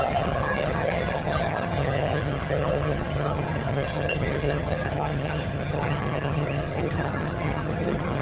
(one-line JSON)
{"title": "Hasenheide, Berlin, Deutschland - party crowd", "date": "2020-06-21 21:55:00", "description": "because of the lack of open clubs during the pandemic, the international party crowd has shifted to parks. The pressure on the green patches within the city during this spring have been immense, parks are wasted and polluted, and drying out because of missing rain.u\n(SD702, Sennheiser MKH8020)", "latitude": "52.48", "longitude": "13.41", "altitude": "48", "timezone": "Europe/Berlin"}